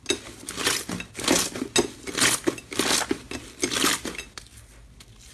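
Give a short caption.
Hands kneading and squeezing a sticky slime in a glass bowl: dense, loud runs of wet crackles and pops as the slime is pressed and pulled.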